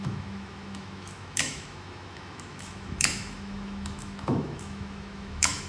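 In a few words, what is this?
valve body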